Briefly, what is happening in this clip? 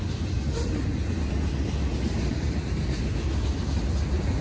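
Union Pacific freight train passing close by: boxcars rolling over the rails with a steady heavy rumble and occasional clanks.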